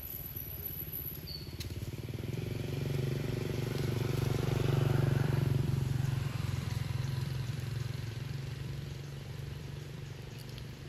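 A motor vehicle engine passing by, a low steady hum that grows louder to a peak about halfway through and then fades away.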